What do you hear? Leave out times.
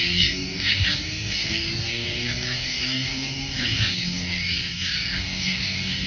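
Raccoons eating food off the grass, with irregular crunching and crackling close to the camera throughout.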